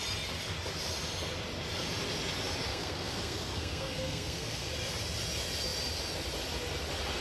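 Coal hopper cars of a freight train rolling past on the track overhead: a steady rumble of steel wheels on rail.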